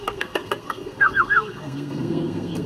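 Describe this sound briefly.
Birds calling: a quick run of sharp ticks.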